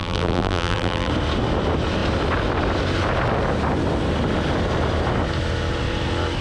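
A vehicle driving along steadily: a continuous engine and road rumble, with wind buffeting the microphone.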